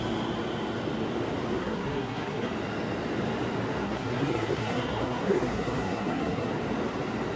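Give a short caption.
JR West 223 series 1000 subseries electric train running past the platform as it pulls out.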